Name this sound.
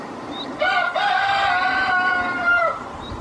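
rooster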